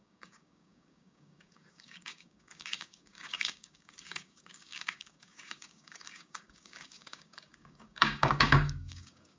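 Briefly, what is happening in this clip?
Slime being worked by hand: dense crackling and popping clicks as it is pressed and stretched.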